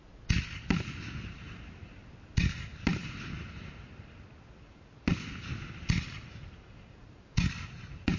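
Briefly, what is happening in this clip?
Aerial firework shells bursting.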